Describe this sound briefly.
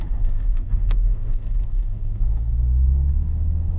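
Chevrolet C7 Corvette Z51's 6.2-litre LT1 V8 accelerating through the gears.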